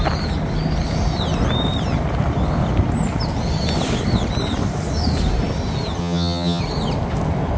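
Small birds chirping: a quick run of short arching chirps, repeated every half second or so, over a steady low background rumble.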